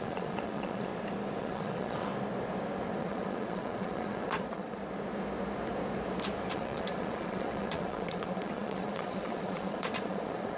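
Inverter stick welder striking the arc in a scattered series of short, sharp cracks over the steady hum of the running machine. The arc never settles into continuous welding, in keeping with the machine's fault of welding briefly and then cutting out while still switched on.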